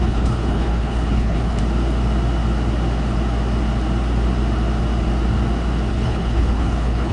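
A steady low mechanical hum with a few faint ticks and a couple of soft knocks near the end.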